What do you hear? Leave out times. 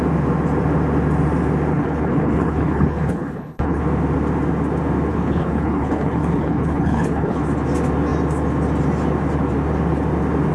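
Steady cabin noise of an Airbus A320 in flight: engine and airflow noise heard from inside the passenger cabin.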